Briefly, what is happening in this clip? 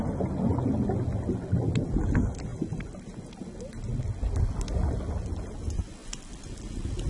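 Underwater rumble and hiss in long surges.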